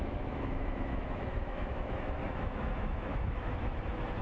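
Suzuki V-Strom 1000 motorcycle under way at steady speed: its V-twin engine runs under a steady rush of wind and road noise.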